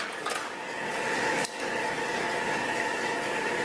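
Steady hum of an industrial sewing machine's motor running between seams, with a few light metallic clicks in the first half-second and a short break about one and a half seconds in.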